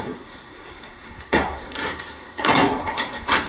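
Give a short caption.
Aluminium diamond-plate sheet being handled against a wooden deck: a few sharp clanks and knocks.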